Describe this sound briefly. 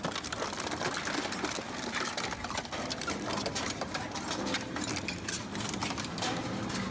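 Industrial shredder running and crushing material: a steady machine drone under dense, continuous cracking and snapping.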